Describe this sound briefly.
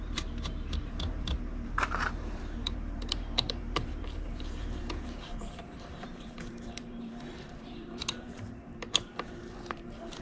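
Small metallic clicks and taps of a screwdriver, nut and cable lug being fitted to a generator battery's negative terminal, scattered and irregular with a few sharper clicks.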